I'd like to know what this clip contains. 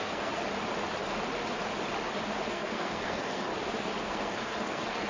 Soundscapes > Nature
riverbank river flow
I recorded this sound by a riverside in France, in the early evening of a summer’s day. The microphone is ZOOM H6.
flow, river, water